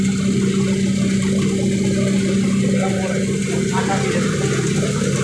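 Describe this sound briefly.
Impact pulveriser running steadily while grinding sawdust into powder.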